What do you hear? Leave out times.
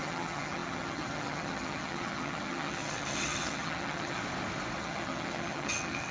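Lorry diesel engine running steadily while its truck-mounted crane lifts a fibreglass pool shell.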